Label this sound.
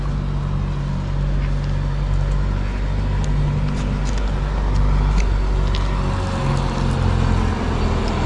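vehicle engine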